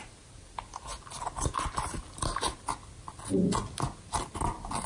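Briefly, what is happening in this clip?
Plastic spatula scraping and tapping in a makeup palette, crumbling pressed eyeshadow with small scratchy, crackly strokes.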